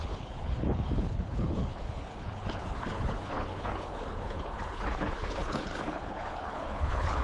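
Mountain bike rolling over a dirt singletrack and onto gravel: tyre noise and the rattle of the bike over the bumps, with a few sharp clicks, under wind rushing over the camera's microphone.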